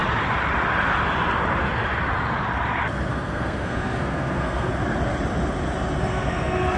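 Road traffic noise: a steady rush of lorries and cars passing on a nearby road.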